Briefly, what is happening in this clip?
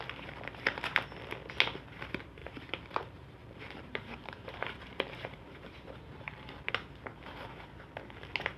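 Crinkling and rustling of packaging pouches handled by hand as they are opened and filled, in irregular sharp crackles.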